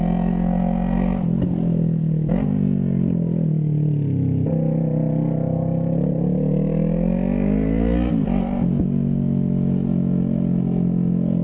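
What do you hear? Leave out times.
Yamaha MT-03 parallel-twin engine through a straight pipe with no silencer, pitch rising and falling over and over as the rider accelerates and eases off through the gears, with short sharp pops now and then.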